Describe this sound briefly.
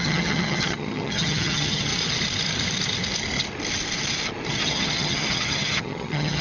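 A gouge cutting a spinning ash bowl blank on a wood lathe: a steady hissing scrape as shavings come off the wood, broken several times by short pauses as the tool is eased off the cut.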